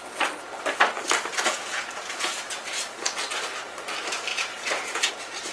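A folded paper poster rustling and crinkling as it is handled and refolded, in short irregular crackles.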